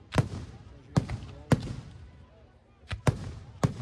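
Aerial firework shells bursting overhead: about six sharp bangs at uneven intervals, two of them close together past the middle, each trailing off in a short rumble.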